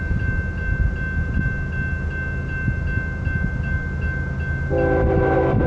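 Railroad crossing bell ringing fast, about three dings a second, over a low rumble. About five seconds in, the approaching train's lead locomotive, a GE ES44C4, starts sounding its multi-chime air horn, which takes over as the loudest sound.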